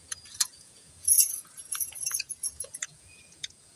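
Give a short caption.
Glass and metal bangles clinking in short, light tinkles as a hand works and eats rice from a steel plate.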